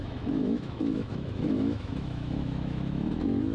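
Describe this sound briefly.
Gas Gas EC 250 two-stroke enduro bike engine revving hard as it is ridden off-road. The pitch rises and falls continually with the throttle, with brief dips where the throttle is closed.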